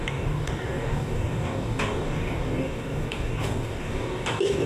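Thick mutton dal curry simmering in an aluminium pot, giving scattered short pops about once a second, the loudest about four and a half seconds in, over a low steady hum.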